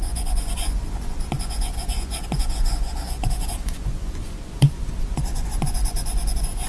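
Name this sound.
stylus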